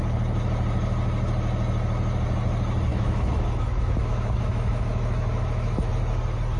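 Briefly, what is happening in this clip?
Heavy dump truck's diesel engine idling steadily, with a few light clicks and knocks on top.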